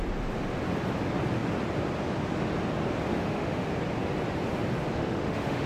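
Steady rushing of a strong storm wind, heard from inside a tent, with no distinct events.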